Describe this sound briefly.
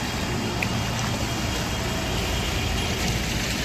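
Steady low rumble of vehicle engines at low speed: a Mahindra Bolero SUV driving slowly past close by, with trucks behind it.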